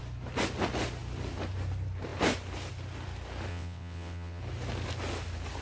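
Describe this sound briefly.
Paper leaf bags crinkling and dry leaves rustling as bags are emptied onto a leaf pile.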